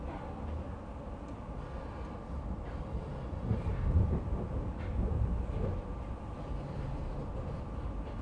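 SEPTA regional rail train heard from inside the passenger car: a steady low rumble of wheels on the rails, swelling louder about halfway through, with a few short knocks.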